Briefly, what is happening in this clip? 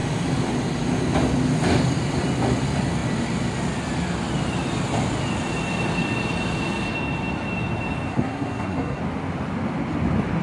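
Long Island Rail Road electric train approaching and running along the platform with a steady rumble and low hum.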